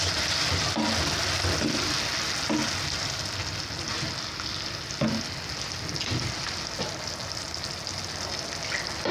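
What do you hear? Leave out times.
Chicken, carrot and spring-onion filling sizzling in a nonstick frying pan with freshly added coconut milk, stirred with a wooden spatula that knocks against the pan now and then.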